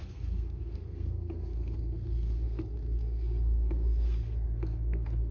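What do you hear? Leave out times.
Wind buffeting a phone's microphone on a moving chairlift.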